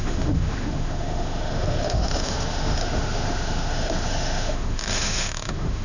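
Cannon electric downrigger motor winding in its cable: a whine rises about one and a half seconds in, then holds steady for a few seconds as the trolling weight is raised from 70 to 60 feet. Under it is the steady low hum of the boat's outboard motor, and near the end come a few spells of hissing noise.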